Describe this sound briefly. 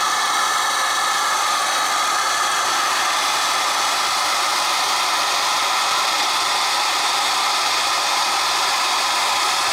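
Steam blasting out of a live steam locomotive's boiler valves in jets.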